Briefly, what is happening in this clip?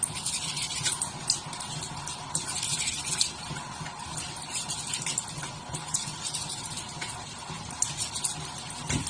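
Toothbrush scrubbing a cat's teeth in short, irregular, scratchy strokes over a steady background hum.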